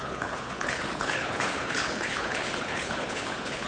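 Spectators clapping in a sports hall, a dense patter of claps over crowd noise.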